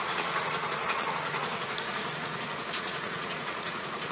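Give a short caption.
Mother cat purring steadily, a low continuous rumble, while she lies with her newborn kittens.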